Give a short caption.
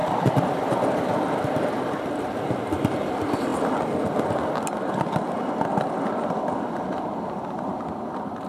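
Heljan O gauge Class 37 model locomotive running on garden railway track: a steady rumble of its motor, gears and wheels, with scattered clicks as the wheels cross rail joints.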